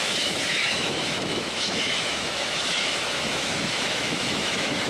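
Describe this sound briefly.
Airbus A350-900's Rolls-Royce Trent XWB turbofan engines running at low thrust as the jet taxis on the runway.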